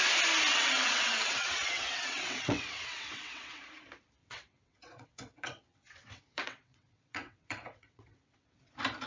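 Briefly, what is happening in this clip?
Power grinder cutting into a steel exhaust joiner clamp, trimming metal from its inside.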